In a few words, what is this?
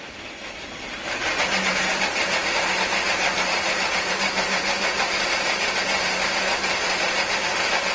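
blender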